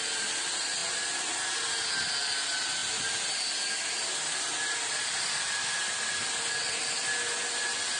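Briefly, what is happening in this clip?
Electric wall-putty sanding machine (round-head drywall sander with a dust-extraction hose) running against a puttied wall. It makes a steady, high-pitched motor whine over a sanding hiss, dipping slightly in pitch now and then as it is worked over the surface.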